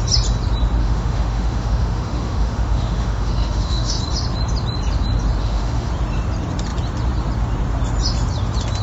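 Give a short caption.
Small songbirds chirping and calling in short high notes, over a steady low rumble of background noise.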